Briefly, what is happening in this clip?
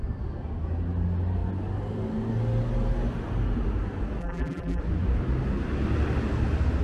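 A large motor vehicle's engine running close by on a city street.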